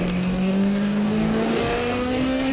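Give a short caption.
Inline-four engine of a 2008 Honda CBR1000RR sport bike under way, with steady wind noise.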